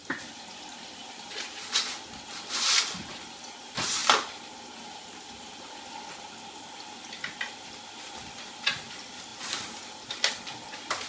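A kitten playing around a plastic laundry basket on a wooden floor: scattered light taps, scrapes and knocks of paws and plastic, a second or more apart, the loudest right at the start and again about four seconds in.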